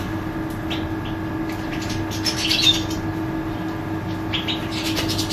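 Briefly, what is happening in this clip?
A flock of European goldfinches giving short, high chirping calls scattered throughout, with a few brief flutters of wings. A steady low hum runs underneath.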